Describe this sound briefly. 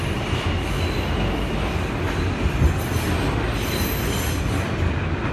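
Steady rumble of an R160B New York City Subway car running along the track, heard from inside the car.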